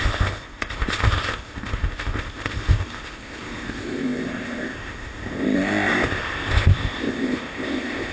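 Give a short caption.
Enduro motorcycle engine revving up and down as the bike is ridden over rough ground, picked up by a helmet camera.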